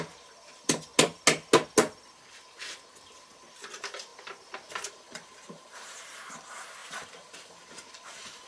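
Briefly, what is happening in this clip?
Hammer blows on a bamboo frame.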